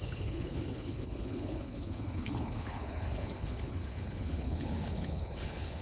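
Steady high-pitched chorus of insects, with a few faint clicks of stray cats crunching dry cat food from their bowls.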